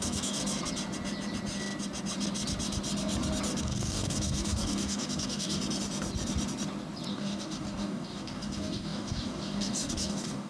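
Red felt-tip marker scribbling rapidly back and forth on paper while colouring in a shape. The strokes soften about six and a half seconds in and stop near the end.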